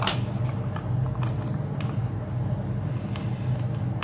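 Scattered light clicks and taps as a small plastic nitro-engine fuel tank and its metal cap fitting are handled, with a screwdriver at the fitting near the end, over a steady low hum.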